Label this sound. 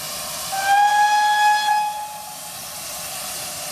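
steam locomotive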